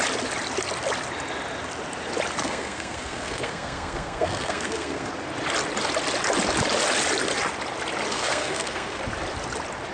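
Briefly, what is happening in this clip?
Shallow river rapids rushing around a canoe hull as the canoe is pulled upstream by hand, with louder splashes now and then.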